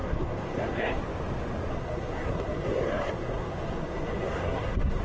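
A large soft-sided suitcase being zipped shut, with short scraping zipper pulls and faint voices. A single sharp thump comes about four and a half seconds in.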